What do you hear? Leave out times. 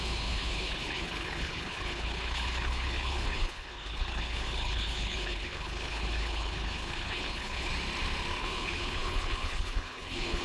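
Go-kart engine running at racing pace, rising and falling in pitch as the throttle comes on and off through the corners, over a constant deep rumble.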